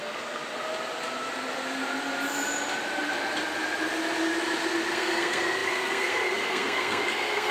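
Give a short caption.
Seibu 2000-series electric commuter train pulling away from a station.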